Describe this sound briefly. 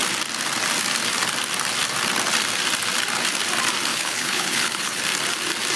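High-powered countertop blender running steadily, churning ice into a thick chocolate shake.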